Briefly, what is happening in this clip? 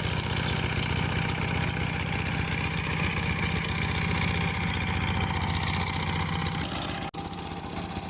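Kubota K75 hand tractor's single-cylinder diesel engine running steadily under load while its rotary tiller churns dry soil.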